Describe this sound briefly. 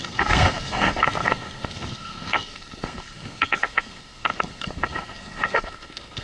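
Baitcasting fishing reel being cranked to bring in a heavy hooked fish from an inflatable boat: a faint steady whine with scattered sharp clicks and knocks.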